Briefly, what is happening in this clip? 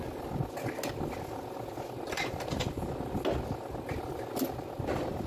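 A few sharp clicks and knocks of small tool parts and hand tools being handled on a workbench.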